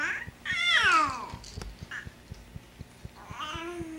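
Three-month-old baby cooing in high, squealy calls that glide up and down: two long ones in the first second and a half, a short one after that, and another near the end.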